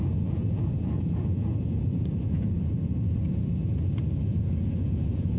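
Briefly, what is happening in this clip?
Airbus jetliner cabin noise during the climb after takeoff: the jet engines and the rushing air make a steady, loud, low roar, heard from a window seat over the wing.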